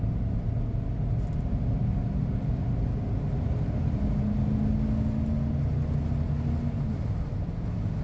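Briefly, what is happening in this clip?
Ford 302 V8 of a 1994 F-150 pulling hard under full-throttle kickdown, the automatic holding a lower gear as the truck accelerates from about 35 to 65 mph. It is heard from inside the cab.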